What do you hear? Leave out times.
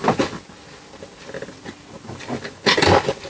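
Close handling noises of unboxing: packaging rustling and scraping with a few sharp knocks.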